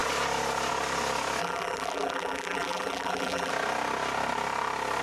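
Tractor engine and Farmi CH260 HFC disc wood chipper running steadily under load while sawmill slabs are fed in, a continuous machine drone with a steady high hum over it.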